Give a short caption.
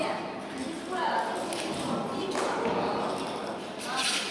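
People talking in a large, echoing hall, with scattered taps and thuds on and off.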